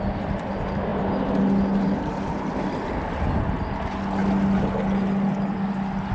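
Wind rumbling on the microphone with water noise, under a steady low engine-like hum that drops out about two and a half seconds in and returns a second or so later.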